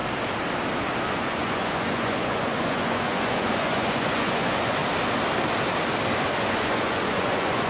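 Steady rush of water from the Capilano River in the canyon below, growing a little louder.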